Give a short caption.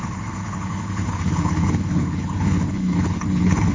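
ATV engine running while ridden through bush, the revs rising and easing over uneven ground.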